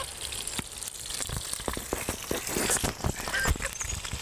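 Pieces of dove meat frying in a small pan over a wood fire, sizzling with irregular crackles and pops.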